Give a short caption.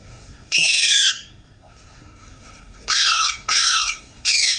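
Young Alexandrine parakeets giving loud, harsh calls, about ten in all, singly or in quick pairs and threes, each short and falling in pitch: hand-fed chicks begging for food at the syringe.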